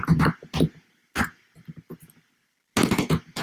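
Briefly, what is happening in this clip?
Typing on a computer keyboard: irregular runs of key clicks.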